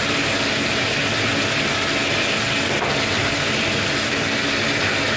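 Shower spray running onto a plastic motorcycle airbox in a bathtub as it is washed out: a steady hiss of water that stops abruptly near the end.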